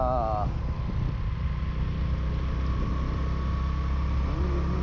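Motorcycle engine running steadily at road speed, mixed with wind and road noise on the microphone. A voice trails off in the first second.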